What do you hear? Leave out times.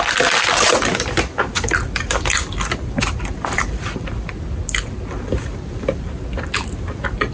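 Close-miked chewing and crunching of gaeseong juak, a fried glutinous-rice cake.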